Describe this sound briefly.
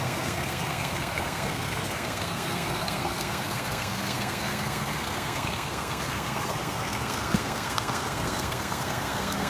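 Water running and trickling steadily over the rocks and pebbles of a garden pond's stream and waterfall. A few brief sharp clicks cut through it.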